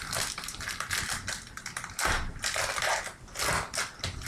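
Foil wrapper of an Elite football card pack crinkling and tearing as the pack is ripped open by hand, a dense crackle with louder crunches about two and nearly four seconds in.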